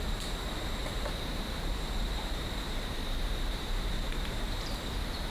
199縣道4K, Mudan Township, Pingtung County - Mountain road
Beside the road, The sound of cicadas, Mountain road, Cycling team, Traffic sound